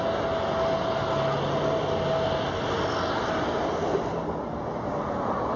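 Jet engines of an EVA Air Boeing 777-300ER, its twin GE90 turbofans running as the airliner rolls along the runway: a loud, steady roar with a steady whine that fades about halfway through.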